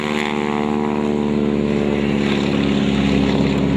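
Stearman biplane's radial engine and propeller droning steadily in flight, growing a little louder toward the end.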